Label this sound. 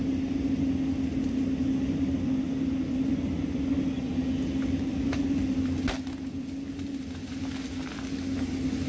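excavator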